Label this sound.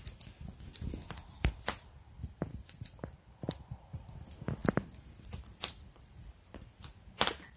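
clicks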